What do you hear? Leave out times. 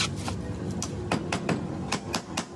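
Low rumble of street traffic.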